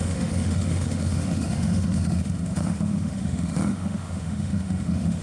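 Cruiser motorcycle engines idling with a steady low rumble. Two short clicks come about two and a half and three and a half seconds in.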